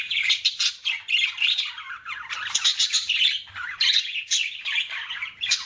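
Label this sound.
budgerigar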